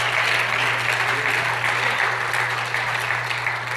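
Church congregation applauding: many hands clapping in a dense, steady patter that eases a little near the end, over a steady low hum.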